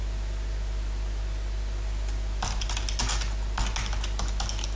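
Typing on a computer keyboard: a quick run of about a dozen keystrokes begins about two and a half seconds in, over a steady low hum.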